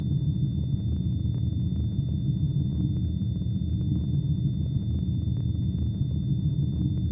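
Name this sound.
drone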